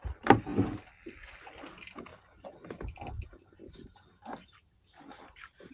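A splash and sloshing water beside a kayak as a hooked pike struggles near the surface, the loudest about half a second in, followed by scattered light knocks and clicks.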